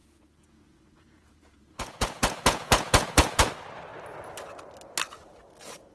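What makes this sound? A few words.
rifle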